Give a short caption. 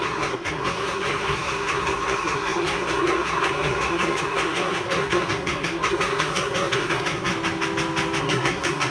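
Narrow-gauge steam locomotive #190 "Yukon Queen" blowing its chime whistle, a chord of several notes held in long, nearly unbroken blasts with a few brief breaks, over rapid exhaust chuffing.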